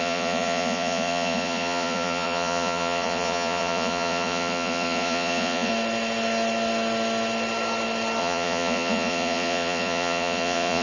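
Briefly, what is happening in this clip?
A machine running steadily: an even rushing noise with a constant whine that does not change.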